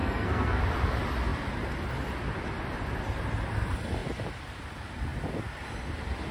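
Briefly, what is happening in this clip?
Road traffic.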